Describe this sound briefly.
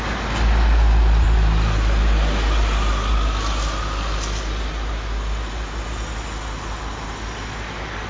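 Road traffic passing on a busy avenue: cars and a box truck driving by over a steady traffic background.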